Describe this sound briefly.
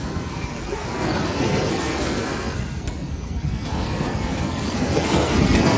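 Small Gulf of Mexico waves breaking and washing up the sand.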